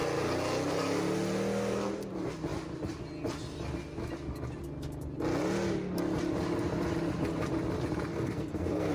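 Tuned car engine and exhaust pulling hard through the gears, heard from inside the cabin with a window open. The pitch climbs, eases off for a few seconds with a few sharp crackles, then climbs again twice.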